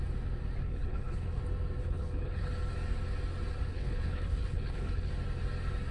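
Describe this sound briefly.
Car driving slowly, heard from inside the cabin: a steady low rumble of engine and road noise, with a faint steady whine above it.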